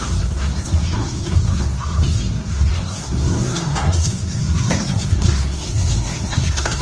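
Water spraying steadily from a garden hose onto piglets and the wet floor of their pen, hosing them down to cool them in the heat.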